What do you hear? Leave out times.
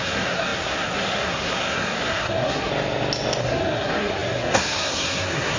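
PLC-controlled cover filling machine running.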